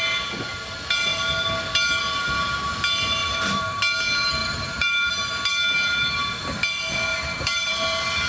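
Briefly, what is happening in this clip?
Steam locomotive 2-8-2 Mikado #142 blowing its chime steam whistle in long drawn-out blasts over the even beat of its exhaust.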